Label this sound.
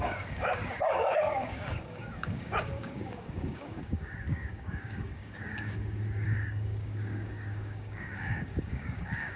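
dog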